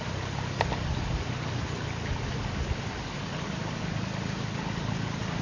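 Steady outdoor background noise: a low rumble under an even hiss, with a single sharp click about half a second in.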